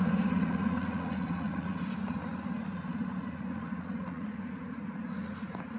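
Low rumble of a motor vehicle's engine in street traffic. It starts abruptly and slowly fades over several seconds.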